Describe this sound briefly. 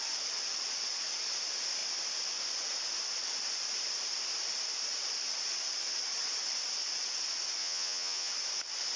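Steady rush of stream water and cascades in a narrow rock gorge, with a strong high hiss.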